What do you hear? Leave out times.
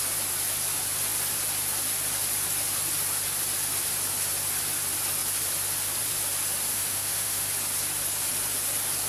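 Aquarium pump running: a steady hiss of moving water with a low, even hum underneath.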